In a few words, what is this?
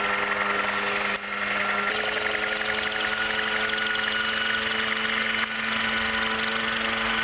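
helicopter engine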